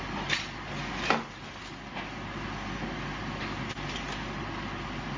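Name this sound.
spatula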